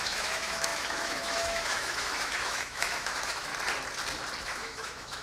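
Congregation applauding, the clapping dying away over the last couple of seconds.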